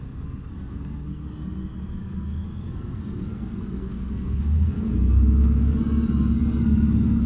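Iveco Urbanway 12 Hybrid diesel-electric city bus running with a low rumble and a faint rising whine. About four and a half seconds in, its engine steps up to a much louder, deeper drone whose hum rises in pitch.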